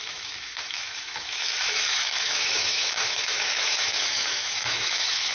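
Hot oil sizzling in an iron pan as slit green chillies go in with onion and whole spices (a tempering). The sizzle grows louder about one and a half seconds in, with the scrape and tap of a wooden spatula stirring.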